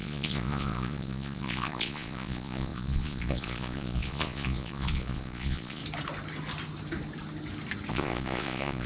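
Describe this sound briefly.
Small waves lapping and slapping against a kayak's hull, with scattered drips and little splashes.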